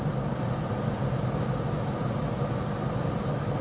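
A steady low mechanical hum with an even background hiss, unchanging throughout.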